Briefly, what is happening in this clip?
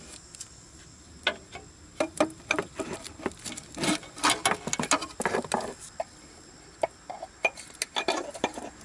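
Irregular clicks, taps and rubbing as the oil filter housing is handled and threaded back onto the engine by hand.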